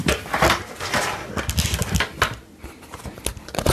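Close handling noise: irregular rustles and scrapes with a few sharp clicks, the two loudest near the end, as a handheld camera is gripped and moved.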